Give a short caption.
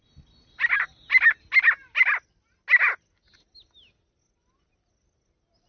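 Grey francolin calling: one short note.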